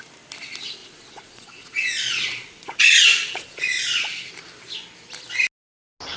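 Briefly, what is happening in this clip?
Birds calling and chirping.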